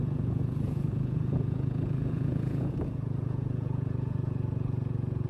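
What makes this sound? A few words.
motorcycle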